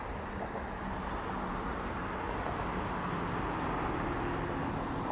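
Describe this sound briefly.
Road traffic.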